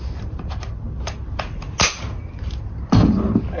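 Plastic clicks from an 18V Li-ion battery pack being handled and slid into place: light taps, then two sharp clicks about a second apart, the second the loudest.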